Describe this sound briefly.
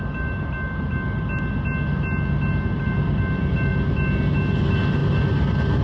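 BNSF manifest freight train led by GE diesel locomotives (a C44-9W and an ES44AC) approaching and reaching a grade crossing.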